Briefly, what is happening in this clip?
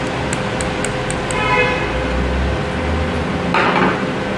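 Hands handling a WAGO 221 lever connector and a voltage-tester screwdriver.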